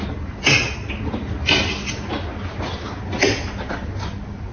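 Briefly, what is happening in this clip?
Eating sounds: chewing.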